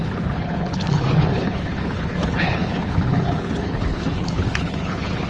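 Steady low rumble of a fishing boat's engine running at idle, with a few faint clicks.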